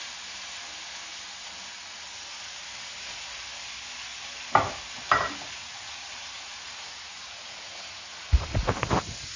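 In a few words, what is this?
frying food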